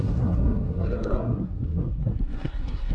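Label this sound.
wind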